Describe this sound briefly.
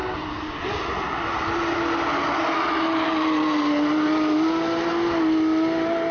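Porsche 992 GT3's flat-six accelerating hard past on the track at high revs. Its engine note climbs in steps and drops sharply at gear changes.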